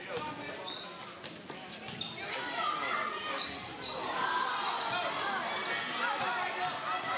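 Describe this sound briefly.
A basketball bouncing on a gym's hardwood floor during live play, with players' footfalls, and many spectators' voices talking and shouting that echo in a large hall.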